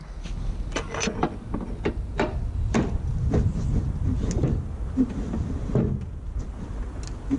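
Caravan corner steady being wound with a crank handle: irregular metallic clicks and pops, roughly one or two a second, with a heavier knock near the end.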